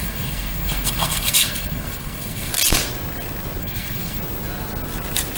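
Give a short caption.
Scraping and rubbing of a torn-up sneaker's suede, rubber and sole pieces being handled by hand.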